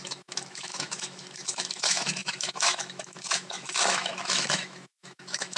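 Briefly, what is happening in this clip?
Foil trading-card pack crinkling as it is torn open and handled, in quick, irregular rustles.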